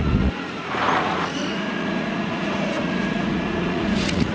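Komatsu forklift engine running steadily at low speed with a hum. A short rush of noise about a second in and a single sharp knock near the end.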